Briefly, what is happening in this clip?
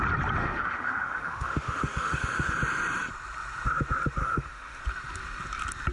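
Scuba regulator exhalations heard underwater.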